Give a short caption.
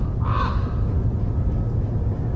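A large black crow-family bird flying overhead gives short, harsh caws, about fifteen in a loose series, some in quick pairs.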